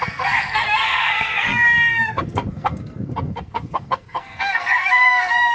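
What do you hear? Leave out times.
Gamecocks crowing in their pens, several long crows.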